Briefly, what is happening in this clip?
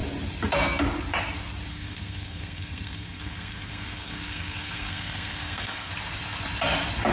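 Shredded potatoes sizzling steadily in hot olive oil in a frying pan, with a wooden spatula scraping and pressing them into shape.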